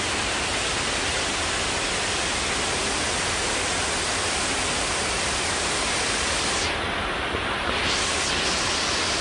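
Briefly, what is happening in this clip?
Steady, even rushing noise with no distinct events.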